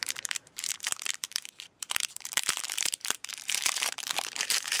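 Small clear plastic bag crinkling and crackling in a run of irregular rustles as fingers work it open, with a short lull about two seconds in.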